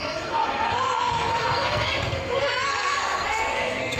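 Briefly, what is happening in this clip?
Volleyball being played in an echoing gymnasium: the ball thuds on hands and bounces on the hardwood floor, among players' calls and spectators' chatter.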